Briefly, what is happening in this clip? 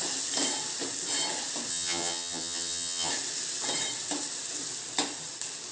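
Chopped onion, with garlic, curry leaves and green chilli, sizzling steadily in hot oil in a small steel pot as it fries toward pinkish-brown. A steel spoon stirs and scrapes against the pot with frequent light clicks.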